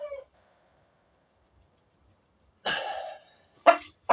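A rooster's crow ends just after the start. After a pause of about two seconds comes a short harsh call, then two quick clucks near the end.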